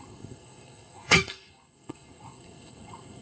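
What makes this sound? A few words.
air rifle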